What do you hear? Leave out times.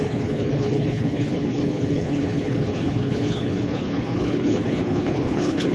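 Indistinct voices of a group of people over a steady low mechanical hum with a couple of held tones, and a few faint clicks.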